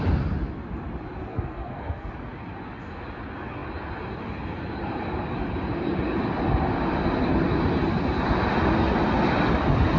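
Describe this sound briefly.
Jet airliner on approach.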